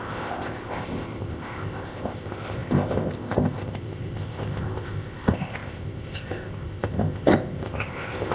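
Hands fitting the leg rest's pivot bolt and bracket under a massage chair's seat make light handling clicks and knocks of metal and plastic parts. The sharpest clicks come about three, six and seven seconds in, over a steady low hum.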